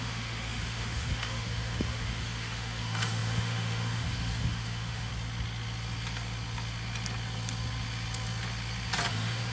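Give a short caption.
Sany SY50U mini excavator's diesel engine running steadily as the machine works, digging out saplings and stumps, with a few sharp knocks along the way.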